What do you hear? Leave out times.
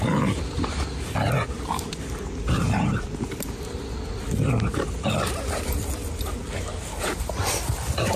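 Dalmatians growling and vocalising in play as they wrestle, in short irregular bursts.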